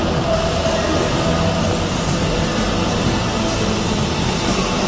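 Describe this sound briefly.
Electric motor and propeller of an indoor F3P aerobatic model airplane running continuously: a steady whine made of several tones that waver a little in pitch as the throttle changes.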